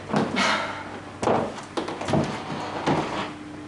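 About five soft, short knocks and thumps, spread a half-second to a second apart, over a faint steady hum.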